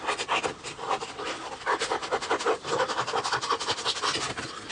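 Scissors cutting through folded coloured card, a run of irregular snips with the card scraping and rustling.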